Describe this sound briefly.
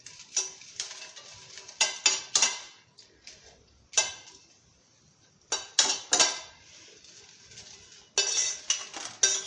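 A metal spoon scraping and clinking in a pan in clusters as dried red chillies are stirred while they roast, with a faint ringing from the pan.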